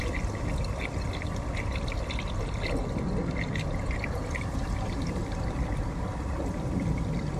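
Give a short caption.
Swimming pool water pouring and splashing steadily, the surface stirred by the pool's jets.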